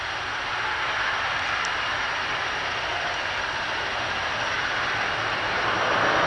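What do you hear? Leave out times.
Airbus A321 jet engines running as the airliner rolls along a wet runway, a steady rush with a faint high whine.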